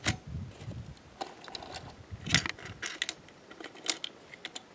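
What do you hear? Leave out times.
Aguila Minishell 12-gauge shells being pushed one by one into the twin magazine tubes of a DP12 pump-action double-barrel shotgun. The sound is a string of uneven sharp clicks and clacks as shells seat in the tubes and knock together in the hand.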